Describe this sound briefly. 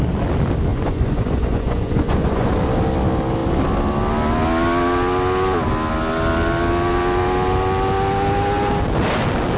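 Aprilia RSV4's V4 engine accelerating hard on track, its pitch climbing in long rising sweeps that break at each upshift, under loud wind rush.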